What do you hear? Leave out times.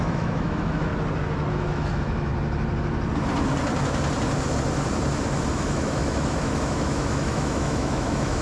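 Diesel engine of farm harvest machinery running steadily at working speed.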